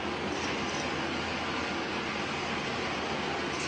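Steady rushing noise of a motor-driven machine or fan running, with a few light metal clinks near the end as a bolted metal plate is handled.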